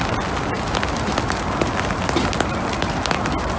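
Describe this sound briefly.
Steady rain falling, with scattered sharp taps of drops and footsteps on a wet wooden boardwalk.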